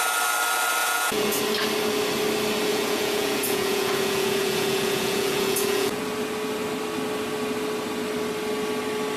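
Steady hum and hiss of the equipment in a robotic laser deposition cell, with a steady mid-pitched tone running through it and a couple of faint clicks.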